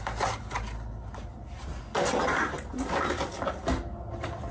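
Cardboard advent calendar being handled after a door is opened: rustling and sharp clicks, with a louder scuffle about two seconds in and a few knocks and thumps after it.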